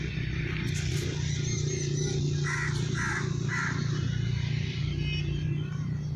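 A crow cawing three times in quick succession, over a steady low hum.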